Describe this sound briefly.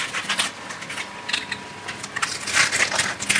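Hand-peeling vegetables: a kitchen knife scraping and cutting papery skin from an onion.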